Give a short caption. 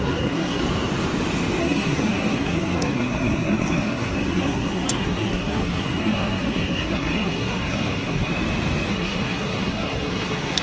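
Interior of an R160A subway car.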